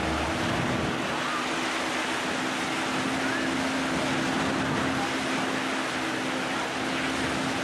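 Sea surf and wind on the microphone as a steady wash, with a speedboat engine humming steadily underneath.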